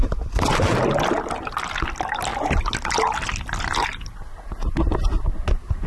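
Water splashing and churning around the camera as it goes into the water, then a quieter, muffled bubbling once it is underwater, about four seconds in.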